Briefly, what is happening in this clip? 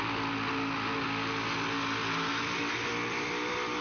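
Drag race car doing a burnout: its engine is held at steady high revs over the noise of the spinning rear tyres.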